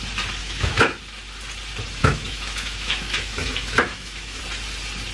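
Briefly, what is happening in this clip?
Chicken liver frying in a pan on a gas hob, a steady sizzle throughout. Over it come several sharp knocks as a chopping board and knife are handled on the worktop.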